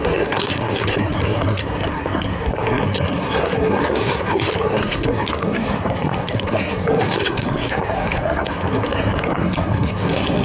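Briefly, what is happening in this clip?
Someone eating instant noodles by hand: wet chewing and fingers gathering noodles off steel plates, with scattered small clicks and knocks.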